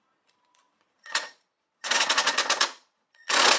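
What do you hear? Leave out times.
Cordless power driver tightening hose clamps on an intake in five short bursts.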